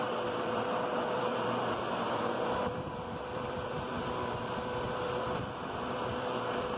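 12-amp Kenmore Progressive upright vacuum cleaner running steadily as it is pushed over carpet, its motor giving a constant whine over the rush of air.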